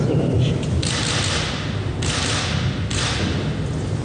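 Press cameras' shutters firing in rapid runs, three runs of about a second each, over dull thumps and a low murmur of voices in a large hall.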